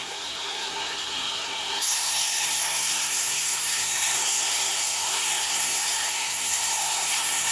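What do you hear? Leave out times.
Old table saw ripping a wooden beam lengthwise, the blade cutting continuously as the timber is fed through.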